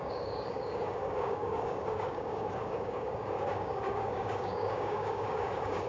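Glasgow Subway train running through a tunnel, heard from inside the carriage: a steady, loud rumble of wheels on rail. A faint high-pitched squeal comes in the first second.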